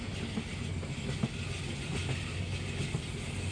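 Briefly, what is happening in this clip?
Steady running noise of a moving passenger train heard from inside the carriage, with a few sharp clicks of the wheels over the rail joints.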